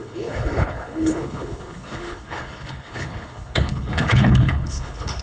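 Handling noise from a phone being carried, with a loud clatter or knock between about three and a half and four and a half seconds in. Faint voices are heard underneath.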